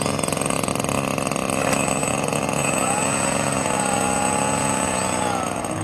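Radio-controlled F4U Corsair model's motor spinning up its three-blade propeller about two and a half seconds in, running with a steady whine, then winding down; a sharp click just before the end.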